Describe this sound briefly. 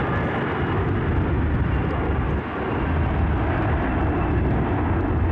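Jet aircraft engines running loud.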